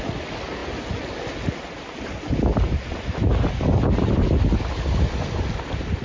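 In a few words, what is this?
wind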